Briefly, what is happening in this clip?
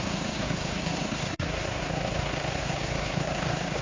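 A small engine running steadily.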